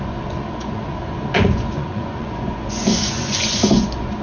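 A sharp knock about a second in, then a bathroom sink tap runs for about a second, splashing into the basin as hands are wetted for face washing.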